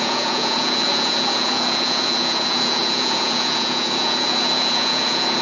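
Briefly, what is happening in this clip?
Monolayer blown film extrusion line running.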